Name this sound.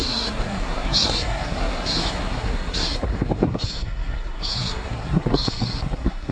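variometer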